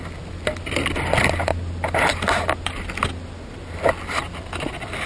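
Close crackling and scraping handling noise in irregular bursts, with two sharp clicks about two seconds in and a few softer ones near the end.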